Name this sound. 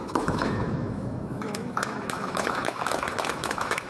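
applause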